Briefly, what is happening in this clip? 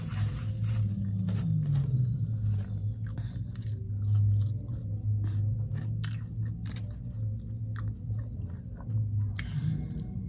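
A person chewing and biting breakfast food close to the microphone, with many small clicks and crunches from the mouth.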